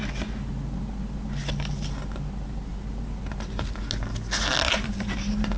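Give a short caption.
Paper pages of a CD booklet being turned by hand.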